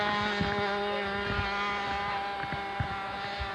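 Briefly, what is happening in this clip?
Rossi .60 two-stroke glow engine of a radio-controlled F-18 pusher-prop model running at full throttle in flight, a steady high-pitched buzz.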